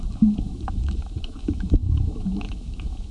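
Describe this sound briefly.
Underwater ambience on a coral reef: an uneven low rumble of moving water with scattered sharp clicks and crackles.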